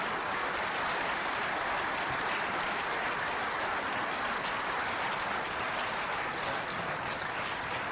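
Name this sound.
audience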